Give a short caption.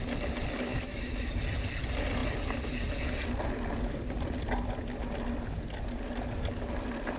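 Mountain bike ride on dry dirt singletrack heard through an action camera: wind buffeting the microphone and tyres rolling over the trail make a steady rumble, with a constant buzz over it, and the sound changes abruptly a few times.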